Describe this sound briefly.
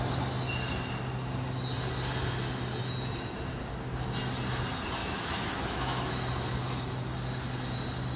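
Heavy diesel demolition machinery running steadily.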